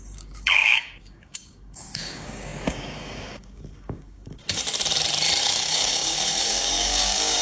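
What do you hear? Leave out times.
Miniature Stirling-engine tank models running.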